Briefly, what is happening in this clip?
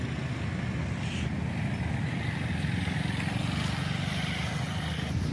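Road traffic: motorcycles passing close by, heard as a steady low rumble.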